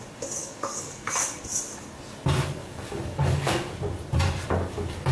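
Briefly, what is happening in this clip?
Challah dough being turned out of a bowl and kneaded by hand on a floured wooden board.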